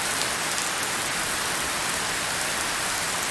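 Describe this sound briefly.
Steady rain sound from a nature-sounds background track.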